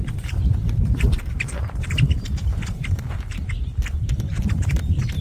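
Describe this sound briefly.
Gusty wind rumbling on the microphone throughout, with a flock of great-tailed grackles calling over it.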